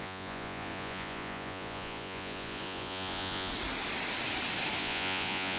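Steady rush of a small waterfall and its stream pouring over rock, growing louder and hissier about halfway through.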